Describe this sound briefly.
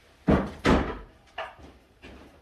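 A two-stroke expansion chamber (tuned exhaust pipe) being put down on a workbench.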